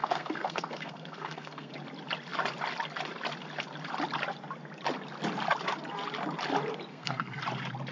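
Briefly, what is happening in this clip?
Water splashing and sloshing in irregular bursts as a person wades through a shallow muddy pool and grabs at fish with bare hands.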